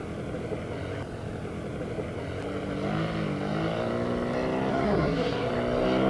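Engine and propeller of a large radio-controlled scale model monoplane in flight, a pitched drone that grows louder as it approaches. Its pitch wavers for a couple of seconds midway, then holds steady as it passes close.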